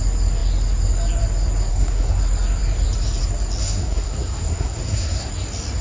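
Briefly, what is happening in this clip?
Low diesel rumble of a pair of EMD G26MC-2U (CC202) locomotives approaching at the head of a loaded coal train.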